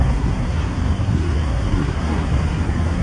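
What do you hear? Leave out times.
Freight train of tank wagons passing, a steady loud rumble of wheels on the rails.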